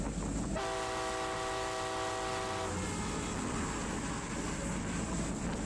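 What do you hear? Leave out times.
Sri Lanka Railways Class M2c diesel locomotive 626 running at speed, a steady mix of engine and rail noise.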